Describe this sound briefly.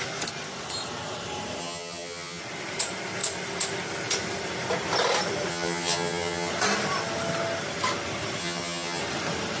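Metal-working machinery running with a steady hum, broken by scattered sharp metallic clanks and knocks.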